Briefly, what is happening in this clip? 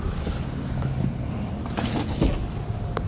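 Handheld phone rubbing and rustling, with scattered clicks and knocks as someone moves in and out of a pickup truck's cab.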